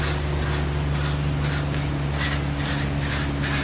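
Black Sharpie permanent marker tip rubbing on paper in short, repeated strokes, about three a second, as small circles are drawn. A faint, steady low hum lies underneath.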